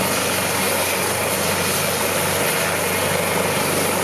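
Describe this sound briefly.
AgustaWestland AW189 twin-turbine helicopter running on the ground with its main and tail rotors turning: a steady, loud mix of rotor and turbine noise.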